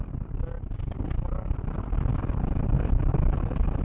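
Rally car driven hard on a gravel and dirt track, heard from inside the cabin: a loud, dense engine and tyre rumble with many small knocks and clatters from the bumpy surface, the recording distorted by the loudness.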